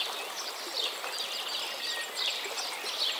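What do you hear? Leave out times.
A chorus of songbirds chirping and trilling continuously in quick high notes, over a steady rushing background noise like flowing water.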